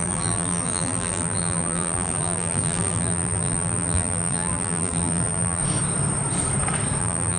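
Insects chirping in a regular rhythm, about two short chirps a second, over a steady high drone and a low hum.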